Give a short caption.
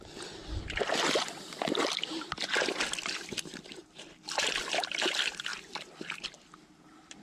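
Footsteps on the wet, pebbly edge of a lake, splashing and scraping in several stretches with short pauses between.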